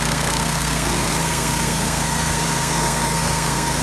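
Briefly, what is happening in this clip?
Sewer jetter running steadily while its high-pressure water sprays from a C43rs penetrating turbo nozzle inside a clear pipe, a continuous engine drone under the hiss of the jet, with a steady high whine.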